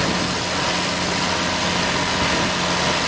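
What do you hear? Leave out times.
Diesel engine of a sugar cane elevator-loader running steadily at low speed.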